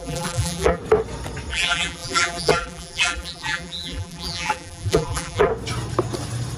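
Heavy cleaver chopping raw chicken on a thick round wooden chopping block: about seven sharp thuds at uneven intervals, some in quick pairs.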